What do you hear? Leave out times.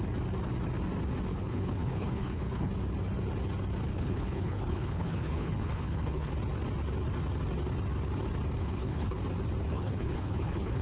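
Steady low rumble of road and engine noise inside a car cruising on a highway.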